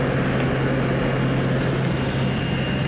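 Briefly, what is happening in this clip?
Propeller engine of a small high-wing jump plane droning steadily in the climb, heard from inside the cabin as a strong, even low hum under a rush of noise.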